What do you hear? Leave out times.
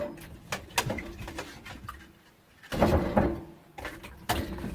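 A string of knocks and clatter from things being handled.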